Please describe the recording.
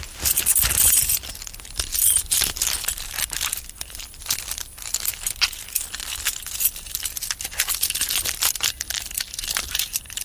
Sound effects > Objects / House appliances
Subject : My uncle fiddling his car keys in his hand while we were out to record the Brame. So this is in a field. Sennheiser MKE600 with stock windcover P48, no filter. Weather : Processing : Trimmed and normalised in Audacity.